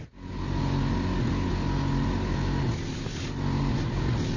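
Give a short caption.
Engine of a van-mounted pressure washer running steadily.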